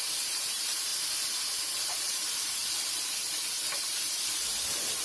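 Oxtail pieces sizzling loudly in hot caramelized brown sugar (homemade browning) in a pan, the meat searing in the sugar: a steady hiss.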